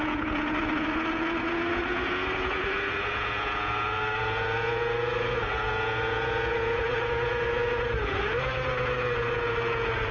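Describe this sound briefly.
A racing superbike's engine at high revs, heard from on board at track speed. Its pitch climbs and falls in long sweeps as the rider works the throttle through the corners, with a few brief sharp dips, over a steady rush of wind.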